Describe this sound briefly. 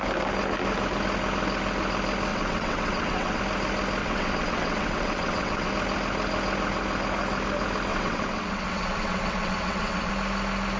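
Truck engine idling steadily.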